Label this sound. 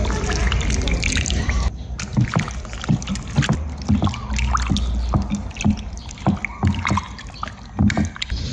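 food mixing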